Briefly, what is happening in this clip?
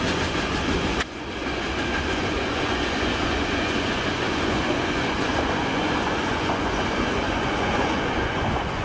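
Freight train of enclosed car-carrier wagons rolling past, a steady running noise of wagons on the track.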